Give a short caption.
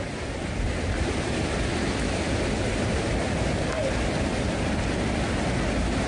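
Wind buffeting a handheld camera's microphone outdoors: a steady rushing noise with an uneven low rumble, broken by a few faint ticks.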